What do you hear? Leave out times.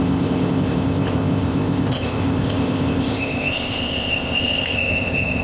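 A steady low machine hum, with a few faint clinks of a spoon against a ceramic bowl.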